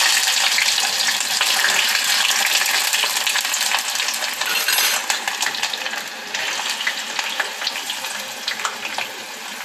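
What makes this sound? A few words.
frying vegetables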